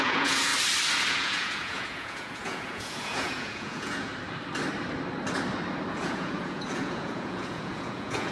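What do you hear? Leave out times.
Steel-bar processing line machinery running with a steady mechanical clatter.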